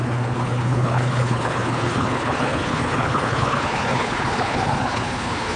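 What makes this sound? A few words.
car engine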